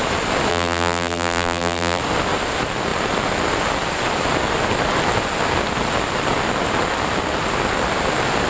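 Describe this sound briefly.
Heavy tropical rain pouring down steadily, an even hiss with no let-up.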